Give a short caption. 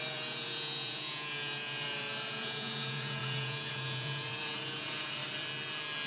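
A 775 DC motor spins a homemade mini lathe with a steady whine that wavers slightly, while the cutting tool, fed in by hand-turned cross-slide wheels, scrapes the turning workpiece.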